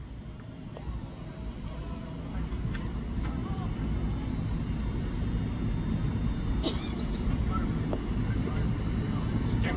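A low rumble that builds steadily over several seconds and then holds, with faint crowd chatter and a single sharp click about six and a half seconds in.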